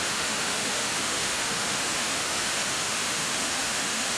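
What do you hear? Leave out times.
A waterfall, water pouring steadily into a pool, a continuous even hiss with no break.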